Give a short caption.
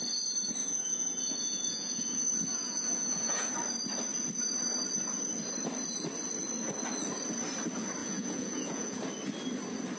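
Steel wheels of a moving passenger train squealing against the rails over the steady running rumble of the coaches.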